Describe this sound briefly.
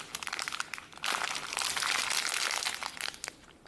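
Clear plastic bag of TV wall-mount screws, bolts and washers crinkling as fingers squeeze and turn it, in several spells with short pauses.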